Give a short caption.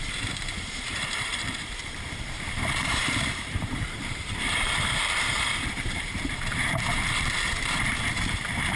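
Skis sliding and scraping over packed groomed snow, a hiss that swells again and again with the turns, mixed with wind rushing over the microphone.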